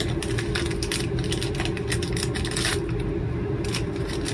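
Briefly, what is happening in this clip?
Plastic wrapper of a hockey card pack being torn open and crinkled while the cards are handled.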